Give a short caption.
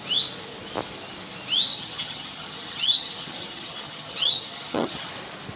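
A caged songbird calling.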